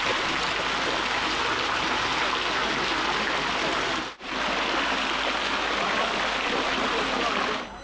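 Water pouring and splashing steadily in a garden water feature, a loud, even rush that cuts out briefly about halfway through.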